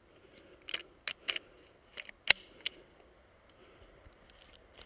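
Handling noise from a 12-gauge shotgun and its sling: a handful of sharp clicks and light knocks spread over a couple of seconds, the sharpest about two and a half seconds in, over faint outdoor background.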